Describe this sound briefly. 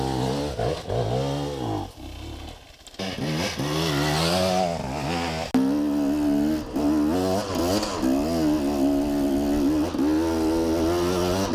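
KTM enduro dirt bike engine being ridden hard, its revs rising and falling constantly with the throttle over rough, steep trail.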